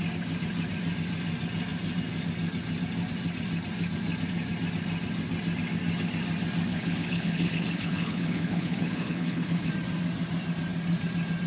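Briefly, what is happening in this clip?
1968 Chevevelle Malibu engine idling steadily, heard from inside the car's cabin.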